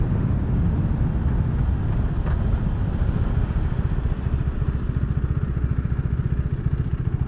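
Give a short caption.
KTM RC 390's single-cylinder engine running hard at a steady high speed, mixed with heavy wind rush on the microphone.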